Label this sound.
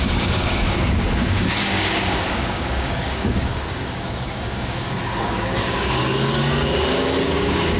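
lorry engine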